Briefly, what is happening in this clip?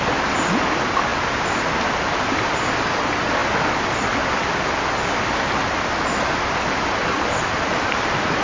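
River water flowing with a steady rush.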